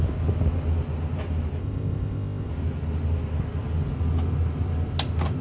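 Sharp VC-H993US VCR running with a steady low mechanical hum, with two sharp clicks a little over five seconds in.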